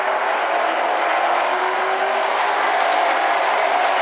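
Street stock race cars running at speed around the oval, a loud, steady blend of engine noise from the field.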